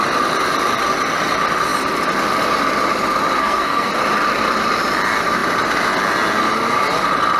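Many small two-stroke moped engines running and idling together in a steady, unbroken mix, with a constant whine on top.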